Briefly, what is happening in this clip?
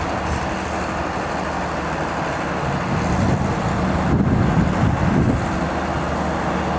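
John Deere 7930 tractor's six-cylinder diesel engine running steadily with its seven-furrow reversible plough lifted out of the ground.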